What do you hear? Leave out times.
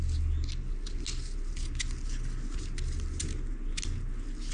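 Hands handling a watch and its green fabric band as the band is fitted and the watch strapped onto a wrist: scattered small clicks and soft rustling of fabric.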